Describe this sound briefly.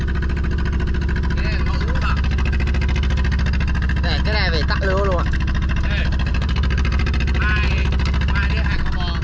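A boat's engine running with a steady low drone.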